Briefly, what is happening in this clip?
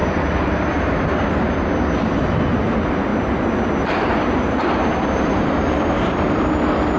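GWR High Speed Train with class 43 diesel power cars moving through the station: a steady diesel drone and rumble.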